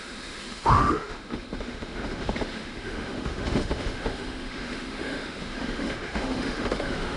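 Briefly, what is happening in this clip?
Mountain bike running down a forest trail: tyres rolling over dirt and rocks, with a constant clattering of chain and bike parts over the bumps.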